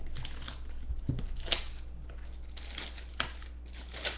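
Clear plastic shrink-wrap being torn and crinkled off a sealed trading-card box: a run of irregular crackles with two sharper snaps.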